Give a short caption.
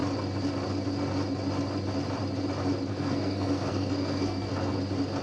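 Automatic milling machine running steadily as it cuts a large steel roller: a continuous motor hum with a steady high tone over a fast, dense rattle from the cutting.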